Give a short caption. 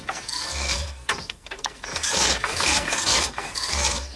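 Starting handle cranking a 1902 Wolseley's engine on half compression.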